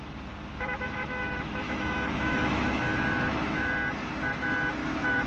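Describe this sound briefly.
A car approaching with its engine running.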